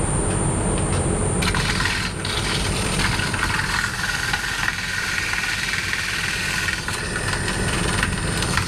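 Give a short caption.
Wood lathe running with a turning tool cutting the small spinning wooden blank: a steady cutting hiss over the lathe's drone and a constant high whine.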